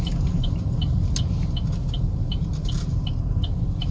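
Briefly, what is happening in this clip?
Car interior road and engine noise while driving, a steady low rumble.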